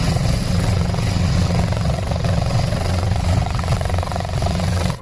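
Military transport helicopter hovering close to the ground: loud, steady rotor and turbine noise with the fast chop of the blades. It cuts off suddenly near the end.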